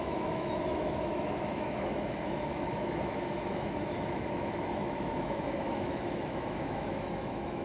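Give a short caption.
Alstom Metropolis C751C metro train heard from inside the car as it runs through a tunnel: a steady rumble of wheels on rail with a few faint steady tones over it.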